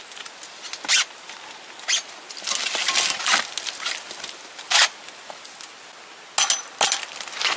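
Homemade metal climbing tree stand being worked up a tree trunk: short bursts of scraping against the bark, then two sharp metallic clinks about half a second apart near the end.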